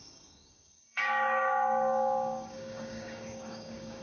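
A hanging Buddhist temple bell struck once with a hand-held stick striker about a second in, ringing with several steady tones. The upper tones die away after about a second and a half while a low hum lingers.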